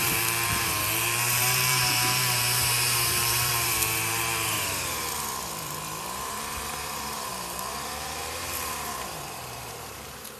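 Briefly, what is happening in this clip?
A small engine running.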